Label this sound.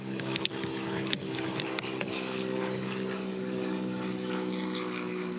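case latch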